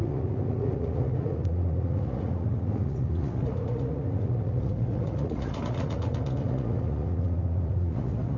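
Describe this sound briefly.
Nissan Diesel KL-JP252NAN city bus driving along, heard from inside the cabin: a steady low diesel engine drone.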